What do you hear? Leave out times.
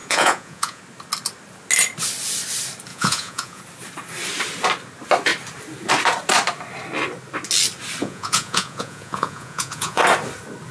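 Small metal parts of an ABU Ambassadeur 4600 CA baitcasting reel and hand tools clicking and clinking against each other and a hard work surface at irregular intervals, as the reel is worked on by hand.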